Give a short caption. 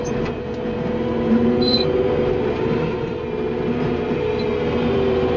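Skid steer engine and hydraulics running while driving a power rake attachment over dirt, heard from inside the cab: a steady hum with a whine that wavers up and down. A few light ticks come in the later part.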